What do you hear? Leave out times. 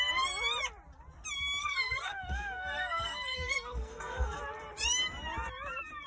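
Newborn Jindo puppies crying: several high, wavering squeals overlapping almost without a break, rising and falling in pitch.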